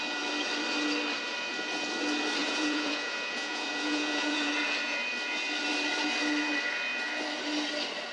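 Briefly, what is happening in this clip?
Bilevel Superliner passenger cars of a passenger train roll by at speed.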